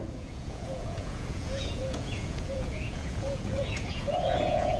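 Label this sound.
dove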